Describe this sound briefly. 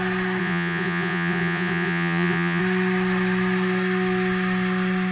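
Electric stick blender running steadily with a constant motor hum, submerged in a bucket of soap batter as it mixes lye water into the oils.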